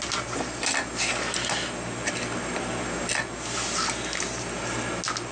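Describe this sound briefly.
Scattered light clicks and taps as a small plastic battery box and its wires are handled on a cutting mat, over a faint steady low hum.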